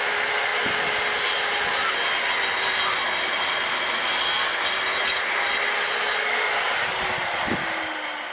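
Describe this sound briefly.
DeWalt angle grinder cutting through a concrete block: a loud, steady grinding with the motor's pitch sagging under load as the disc bites and recovering.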